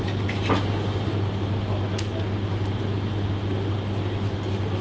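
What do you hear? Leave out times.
Steady hum of kitchen ventilation, with a few light, sharp taps from a knife on a plastic cutting board as a flatfish is filleted.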